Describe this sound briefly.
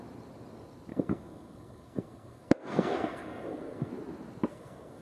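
Shotguns firing across the marsh at the waterfowl opener: a string of sharp shots at irregular intervals, some close and loud and many fainter and more distant.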